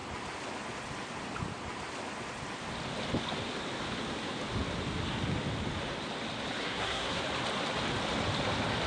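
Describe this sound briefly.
Wind and rushing seawater around a sailboat under way in rough seas, with wind buffeting the microphone.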